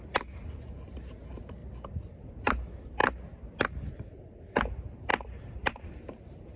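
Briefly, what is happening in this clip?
A fixed-blade knife with a 420HC steel blade chopping into a hard, knotty piece of wood.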